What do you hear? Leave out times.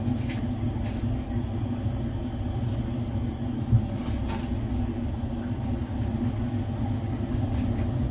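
Plastic spatula knocking and scraping in a nonstick frying pan as diced food is added and stirred in melted butter.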